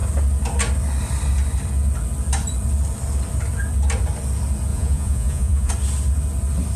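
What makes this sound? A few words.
pulley system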